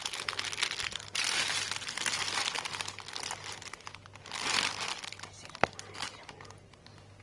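Clear plastic wrapping on packets crinkling as the packets are handled and set into a plate, in several bursts that thin out over the last couple of seconds, with one sharp click about six seconds in.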